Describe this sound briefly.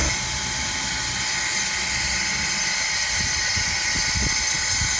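Standing steam locomotive hissing steadily as it vents steam near its cylinder.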